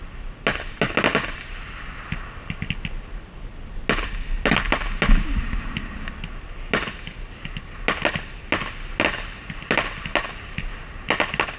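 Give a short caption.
Fireworks going off: a long run of sharp bangs from launches and aerial bursts, often in quick strings of several.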